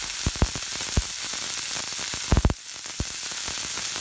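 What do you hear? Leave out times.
Hamburger patties sizzling in hot fat in a cast-iron skillet: a steady hiss with frequent irregular pops of spitting grease, a few of them much louder than the rest.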